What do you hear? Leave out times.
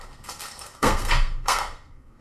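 Hockey card packs being handled and torn open.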